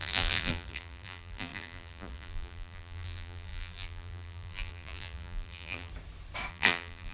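Wax-paper wrapper of a baseball card pack crinkling as it is torn open, then soft rustling and light ticks of cardboard cards being thumbed through by hand, with one sharper tick near the end.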